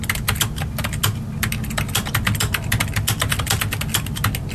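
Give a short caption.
Fast typing on a Kinesis Freestyle2 Blue split keyboard.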